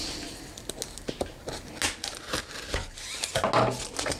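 Fingers picking and scraping at a small cardboard box sealed tight with tape: scattered clicks and scratches of cardboard and tape, with a sharper click about two seconds in and a quick cluster near the end.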